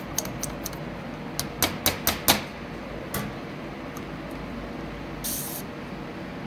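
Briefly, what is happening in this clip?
Light clicks and taps of a syringe and glass microscope slides being handled on a bench.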